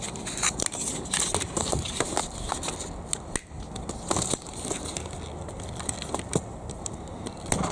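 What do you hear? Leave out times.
Hobby knife cutting and trimming soft black plastic from a toy tractor body part, with irregular sharp clicks and cracks as the plastic is cut and worked, and a few brief scraping passes.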